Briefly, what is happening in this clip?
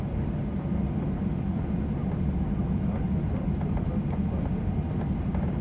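Cabin noise inside a Ryanair Boeing 737 taxiing: a steady low rumble from the jet engines at taxi power and the wheels rolling over the taxiway.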